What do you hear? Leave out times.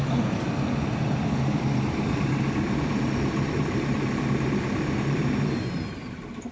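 Diesel engine of a JCB backhoe loader running steadily at idle.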